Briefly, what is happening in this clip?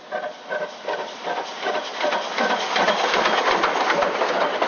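Steam locomotive hauling a passenger train.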